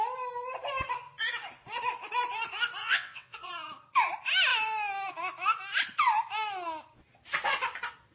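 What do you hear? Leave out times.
A baby laughing in short repeated bursts.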